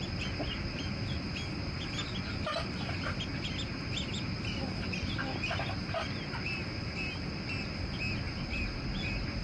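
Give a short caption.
Ducklings peeping, chilled ducklings being warmed by hand under a heat lamp.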